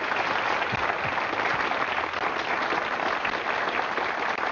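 Studio audience applauding steadily, a dense patter of many hands clapping.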